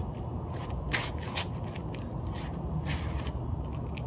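A run of short swishes and scuffs, about two a second, from a bo staff spinning through the air and shoes turning on asphalt during pinwheel turns, over a faint steady background rumble.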